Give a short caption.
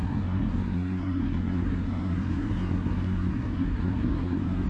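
Kawasaki Ninja ZX-10R inline-four engine running at a steady pitch while the bike is ridden, heard from on the motorcycle.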